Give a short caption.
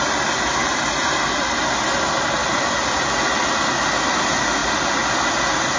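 Handheld propane torch flame burning with a steady, unbroken roar as it heats a copper bus-bar soldering tool hose-clamped to its tip.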